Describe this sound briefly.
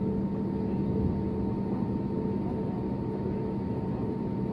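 Airbus A320 cabin noise heard over the wing while the plane taxis: the engines run at a low, even setting, a steady hum with a constant tone in it.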